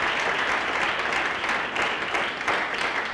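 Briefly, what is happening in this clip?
Audience applauding to welcome a speaker to the lectern.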